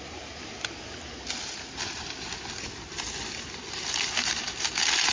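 Dry rustling and crinkling in irregular bursts, loudest and densest about four to five seconds in, over a steady low background hiss.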